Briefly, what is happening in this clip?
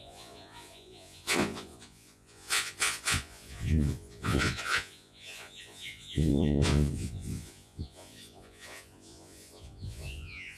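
Sharp plastic clicks and snaps from a toy foam-dart pistol being handled and loaded, at irregular spacing, with a few dull thumps.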